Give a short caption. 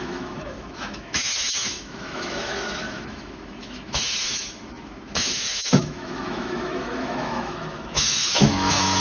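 Pneumatic heat press's air valves letting out repeated short, sharp hisses of compressed air as the platen is driven down and lifted.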